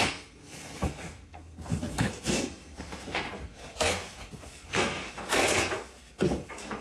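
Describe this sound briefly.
A large cardboard furniture shipping box being pulled open and worked off its contents: irregular cardboard scrapes, rustles and thumps, some of them sharp and loud, as the flaps are yanked and the box is shoved.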